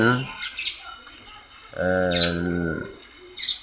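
A small bird chirping briefly and high a few times in the background, while a man's voice briefly says a syllable at the start and holds a long, level 'uhh' for just under a second in the middle.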